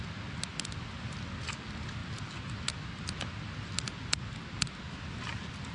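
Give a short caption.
Small fire of paper and split kindling crackling, with sharp, irregular pops over a steady hiss and a low rumble.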